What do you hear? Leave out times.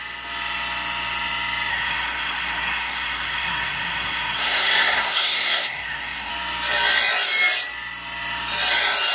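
Bench grinder running with a steady hum while a steel mower blade is pressed against the grinding wheel to sharpen its edge.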